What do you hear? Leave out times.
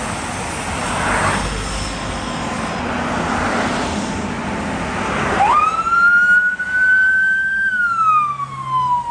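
A fire engine's engine running.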